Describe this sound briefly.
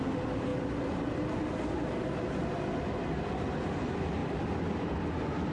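Berlin S-Bahn electric train, its motor whine rising in pitch as a train gathers speed.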